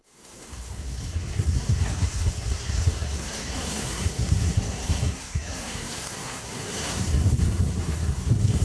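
Petrol string trimmer (brush cutter) engine running while it cuts grass. It starts about half a second in and fades out near the end, its pitch rising and falling as the throttle is worked.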